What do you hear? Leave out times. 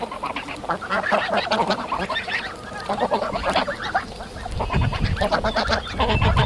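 A flock of domestic geese honking repeatedly, many short calls overlapping.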